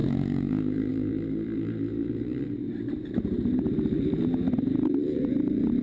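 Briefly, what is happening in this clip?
Off-road motorcycle engine revving up and down as the bike is ridden.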